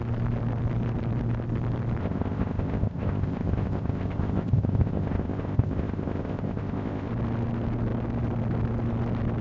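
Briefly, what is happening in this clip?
Blade 350 QX quadcopter's motors and propellers, heard from the GoPro mounted on it in flight: a steady, unbroken hum with a rush of prop wash over the microphone.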